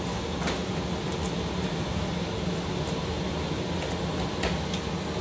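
Steady low mechanical hum, with a few faint clicks from hands working a plastic drain fitting under the sink.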